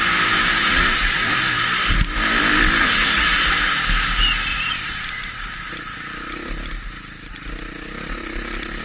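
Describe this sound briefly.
Motocross bike engine revving up and down as it is ridden hard, heard from an on-board camera with heavy wind rush on the microphone.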